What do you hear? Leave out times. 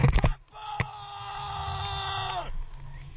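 A man yelling with excitement while swinging on a rope.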